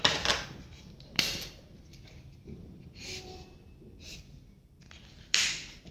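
Felt-tip highlighter and hand scratching and rustling on sheets of paper: a scatter of short soft strokes, the louder ones just after the start, about one and a half seconds in and near the end.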